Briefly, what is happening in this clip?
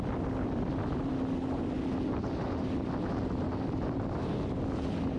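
Motorized watercraft engine running under way.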